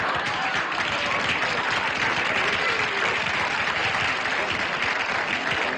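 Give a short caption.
Studio audience applauding.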